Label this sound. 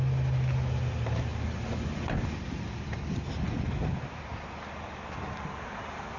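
vehicle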